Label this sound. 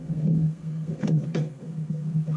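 wrench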